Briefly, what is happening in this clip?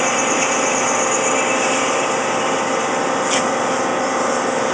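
Hwacheon Hi-Tech 200A CNC lathe running, its spindle turning a part while a boring bar cuts inside the bore.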